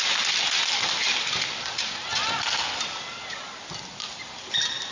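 Crowd applause dying away, then a badminton rally: a few sharp racket strikes on the shuttlecock, the loudest about two and a half seconds in, with short squeaks of players' shoes on the court.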